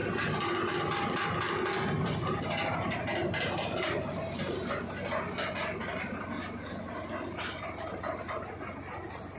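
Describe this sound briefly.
Wheeled crop thresher running, with a dense rattling clatter as dry crop stalks go through it and are thrown out.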